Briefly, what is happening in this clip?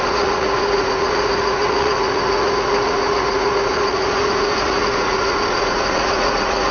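Cummins ISB 5.9L diesel engine of a Ford F650 dump truck idling steadily, with a steady hum held over the engine noise.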